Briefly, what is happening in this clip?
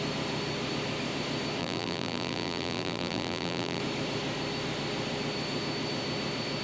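Hastings diesel-electric multiple unit 203 001 running along the line: a steady mix of engine and running noise.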